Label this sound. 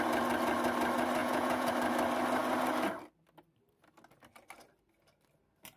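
sewing machine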